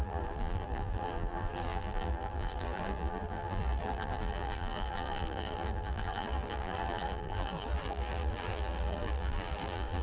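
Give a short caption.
Mountain bike riding fast down a dirt singletrack, heard through a camera mounted on the bike or rider: steady wind buffeting on the microphone and tyre rumble, with the bike rattling and knocking many times over the rough ground.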